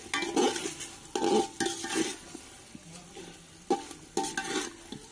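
Metal ladle scraping and knocking against an aluminium pot while chicken curry is stirred in thick masala: about eight irregular strokes, each leaving the pot ringing briefly, with a quieter pause in the middle. A faint frying sizzle runs underneath.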